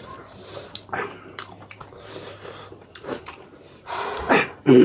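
People eating with their hands and chewing close to the microphone: irregular wet chewing and smacking with breaths through the nose, and a louder short sound near the end.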